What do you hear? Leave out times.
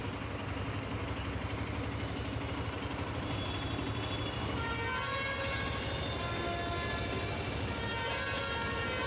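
City traffic heard from a moving motorcycle: steady engine and road noise.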